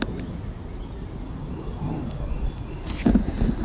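Knocks and thumps of footsteps and hands on a wooden treehouse ladder as someone climbs down. There is one sharp click just after the start, and most of the thumps come in a cluster near the end.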